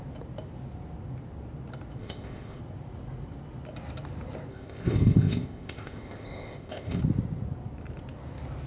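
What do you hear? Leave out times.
Hands handling wires, small parts and tools inside a metal grinder base: scattered light clicks, taps and rustles.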